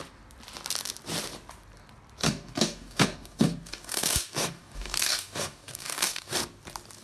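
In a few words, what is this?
slime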